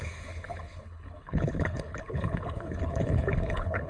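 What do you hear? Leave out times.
Scuba diver breathing through a regulator underwater.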